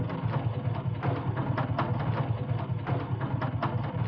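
A taxi's engine running, a steady low hum with irregular rattling clicks several times a second.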